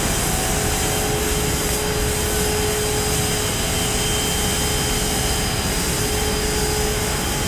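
Cooling tower running: a steady, even rush of noise with a few faint steady tones in it.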